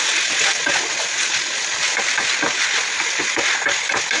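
Chicken pieces and sliced red onion sizzling in a frying pan, with a wooden spatula scraping and tapping the pan as they are stirred; the scrapes come more often near the end.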